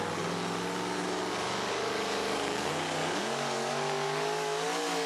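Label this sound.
truck engine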